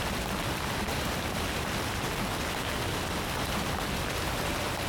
Vialard, Beaumont-en-Diois, France - Beaumont-en-Diois - Pluie
Beaumont-en-Diois (Drôme)
Ambiance d'automne -nuit - Pluie
France métropolitaine, France, 26 October